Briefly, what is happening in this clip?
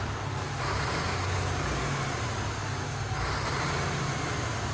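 Caterpillar 3306B direct-injection inline-six diesel running.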